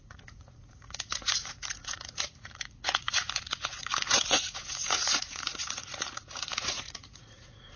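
Foil wrapper of an Upper Deck Series 2 hockey card pack being torn open and crinkled in the hands: a dense run of sharp crackles, loudest in the middle, that stops about seven seconds in.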